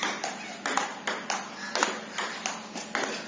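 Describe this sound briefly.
Table tennis rally.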